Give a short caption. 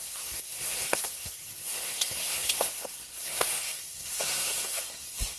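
A metal ladle clinking and scraping against a metal pot as soup is stirred and scooped, with small liquid splashes and many scattered clicks.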